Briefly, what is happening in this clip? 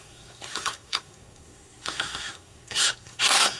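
Vinyl skirting panels and trim being handled and fitted: scattered light plastic clicks and knocks.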